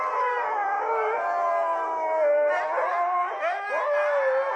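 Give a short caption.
A pack of huskies howling together in chorus: several overlapping howls that slide up and down in pitch without a break.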